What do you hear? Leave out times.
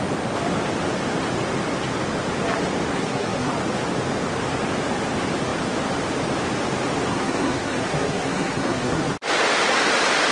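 Steady rush of water pouring through a small dam spillway.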